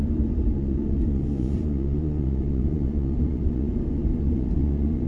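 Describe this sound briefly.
Pickup truck heard from inside the cab while driving: a steady low engine and road rumble with a constant hum.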